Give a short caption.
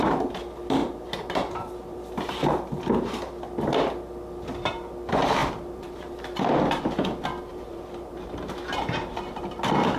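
Kitchen clatter of dishes, pots and utensils being handled and set down.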